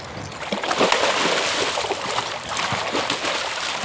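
A hooked Chinook salmon splashing and thrashing at the surface beside the boat as it is scooped into a landing net. Two sharp knocks come through the splashing, one about a second in and one about two seconds later.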